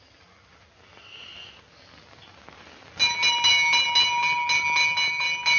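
An electric doorbell ringing continuously, starting about three seconds in after a few seconds of faint soundtrack hiss.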